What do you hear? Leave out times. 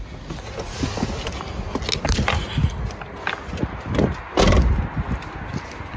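Thumps, knocks and clunks inside a delivery van: doors shutting and parcels and gear being moved about on the seat.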